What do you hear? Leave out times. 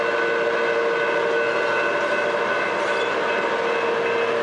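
Train of stainless-steel passenger cars rolling past on the rails: a steady rumbling wheel noise with several held, ringing high tones over it throughout.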